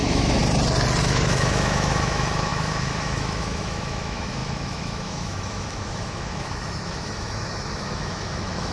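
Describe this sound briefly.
Motor vehicles driving past on the road one after another.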